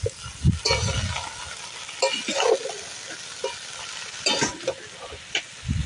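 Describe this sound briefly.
Metal spatula stirring and tossing leafy greens and vegetables in a metal karahi, with irregular scraping strokes against the pan over a faint sizzle of frying.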